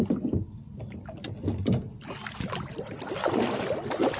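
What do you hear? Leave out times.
Water sloshing and splashing around a fishing kayak in irregular bursts as a hooked catfish is fought close alongside, over a steady low hum.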